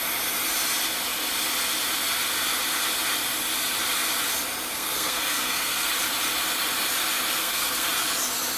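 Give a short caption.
Quick 861DW hot air rework station blowing a steady hiss of air while reflowing a chip onto the logic board.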